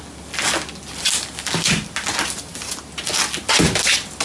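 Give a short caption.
Plastic food wrap and plastic bags crinkling and tearing in sharp, irregular crackles as a wrapped supermarket tray of raw chicken breasts is unpacked.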